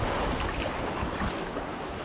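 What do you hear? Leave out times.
Wind buffeting the GoPro's microphone over the rush of sea water around a kayak, swelling and easing, with a few short sharp splashes.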